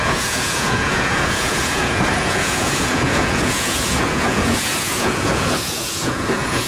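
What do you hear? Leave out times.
Narrow-gauge steam locomotive working slowly past.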